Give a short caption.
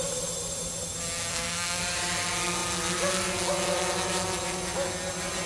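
Quadcopter's propellers and motors buzzing as it hovers and manoeuvres, the pitch wavering up and down as the motor speeds change.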